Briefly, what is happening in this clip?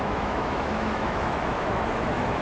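Road traffic noise at a busy city crossing.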